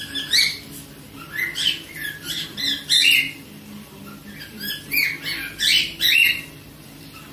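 Pet parrots calling: short squawks and chirps that bend up and down in pitch, coming in bursts of several, with lulls around three and a half and six and a half seconds in.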